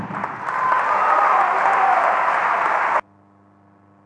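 Audience applause after a point, swelling about a second in and cut off abruptly near the end.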